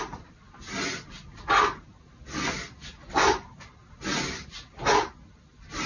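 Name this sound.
breathing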